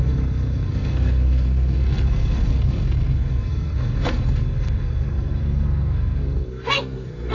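Several military motorcycles with sidecars running as they drive past, a steady low engine rumble that drops away about six and a half seconds in. A brief shouted voice comes near the end.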